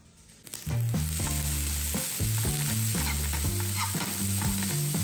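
Ground beef sizzling in a nonstick frying pan on a gas hob, stirred and scraped with a fork. The sizzle starts suddenly about a second in and then holds steady.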